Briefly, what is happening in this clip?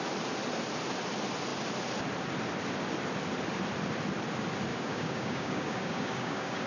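A steady rushing noise with no distinct events.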